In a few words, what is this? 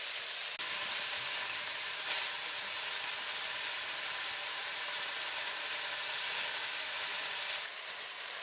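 frying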